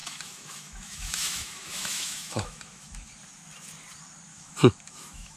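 Wire-mesh cage trap with a large snake inside being handled on grass: a soft rustle, then a small knock and, near four and a half seconds in, a louder sharp knock.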